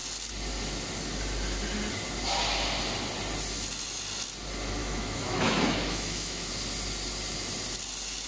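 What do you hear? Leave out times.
Automatic pipe-and-flange welding machine's welding arc hissing and crackling steadily as a flange is welded onto a pipe, over a steady low hum.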